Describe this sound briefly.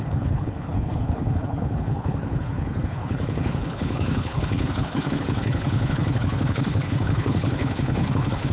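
Motorcycle engine idling close by among queued road traffic, a steady low hum that grows gradually louder.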